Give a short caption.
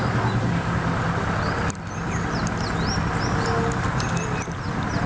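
Small birds chirping over a steady low hum.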